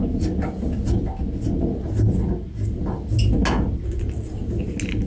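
Screwdriver turning small screws into the metal pilot burner assembly of a tankless gas water heater: scattered light clicks and scrapes of metal on metal.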